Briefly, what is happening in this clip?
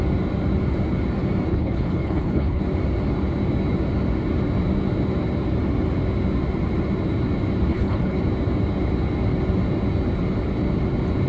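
Boeing 767-300ER's twin General Electric CF6 turbofan engines heard from inside the passenger cabin, a steady idling hum while the jet lines up on the runway.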